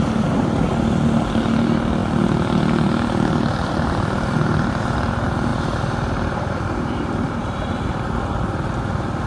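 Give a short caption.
Steady vehicle engine and road noise while travelling along a highway.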